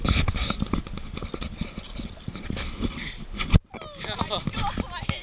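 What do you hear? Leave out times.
Indistinct talking mixed with knocks and rubbing from an action camera being handled in a canoe.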